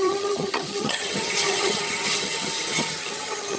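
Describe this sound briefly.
Wooden boards being handled on a miter saw table: knocks, scrapes and clicks as pieces are set down and slid against the fence, and a tape measure and pen marking the cut, over a steady background hum.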